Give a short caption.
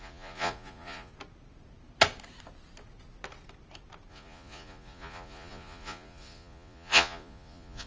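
Plastic clicks and taps of a CD being handled and pressed onto a laptop's open optical-drive tray.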